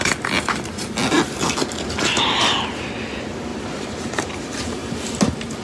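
Cardboard Beyblade packaging being handled and pried open: scattered light taps, clicks and scrapes, with a short rustle about two and a half seconds in.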